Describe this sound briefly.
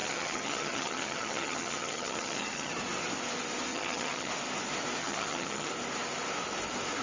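Electro-pneumatic pipe bending machine running on a trial after an axis drive repair: a steady, loud machine noise, an even hiss with a few steady hum tones and no separate strokes.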